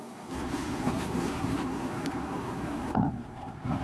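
Hydraulic gas tank jack being lowered: a steady rushing noise starts about half a second in and stops with a sharp click a little after three seconds.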